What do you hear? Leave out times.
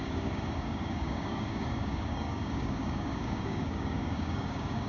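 Case IH combine's diesel engine running steadily at working speed while its unloading auger empties wheat into a grain truck: a constant, unbroken mechanical drone.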